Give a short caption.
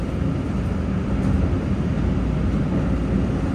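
Steady low rumble of an MBTA Blue Line subway car's wheels and running gear, heard from inside the car as the train slows along the station platform.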